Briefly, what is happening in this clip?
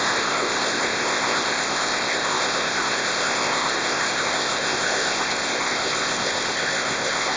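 Steady, even, hissing rush of wind noise on a motorcycle-mounted camera at road speed. It is mostly high-pitched and unchanging, and no engine note comes through it.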